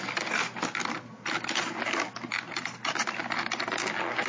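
Irregular small clicks and crinkles of toy packaging being handled as fingers work at the wire twist tie that holds a plastic spoon in the box.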